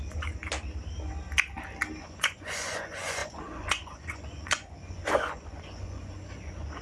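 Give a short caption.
Close-miked eating: chewing rice and chicken with wet mouth smacks and clicks coming in quick, irregular succession, over a steady low hum.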